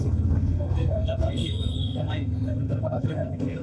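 Low, steady engine rumble of a road vehicle close by, easing slightly toward the end, under men talking.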